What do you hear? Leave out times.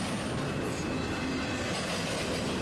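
Loaded double-stack container well cars rolling past close by: a loud, steady rumble of steel wheels on the rails, with irregular clacking as wheels cross rail joints and thin high squealing tones from the wheels.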